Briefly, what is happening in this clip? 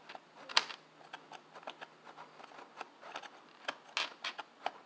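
Irregular clicks and taps of small metal screws and standoffs handled against a clear acrylic plate during hand assembly, with a few sharper knocks scattered through.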